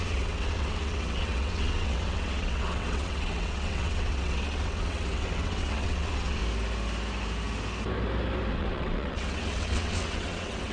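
Steady low hum with an even hiss over it, constant throughout; the high hiss drops out for a moment about seven and a half seconds in.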